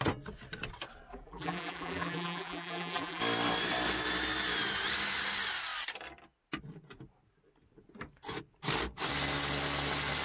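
Milwaukee Fuel brushless cordless ratchet running in two long runs of about four seconds each, spinning out the bolts that hold the engine cover. Between the runs there is a short pause with two brief blips of the motor.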